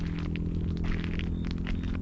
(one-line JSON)
{"title": "path of seasons, round path, piramida - crickets, nightbird, walk", "date": "2013-08-08 23:35:00", "latitude": "46.57", "longitude": "15.65", "timezone": "Europe/Ljubljana"}